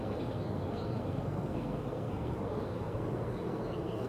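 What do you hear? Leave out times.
Early-morning outdoor ambience: faint scattered birdsong chirps over a steady low rush.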